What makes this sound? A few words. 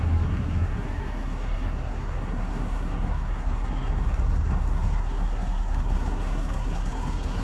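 road traffic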